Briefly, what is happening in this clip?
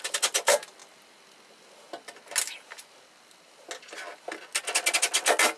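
Cordless driver running stainless steel screws into the base of an aluminum boat live well, in several short runs of rapid clattering with pauses between.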